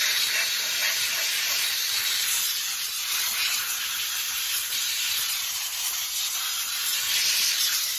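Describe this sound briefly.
Dry steam jetting from a Vaportech steam cleaner's wand onto an air conditioner's outdoor coil to defrost it. A continuous hiss that swells and eases a little in strength.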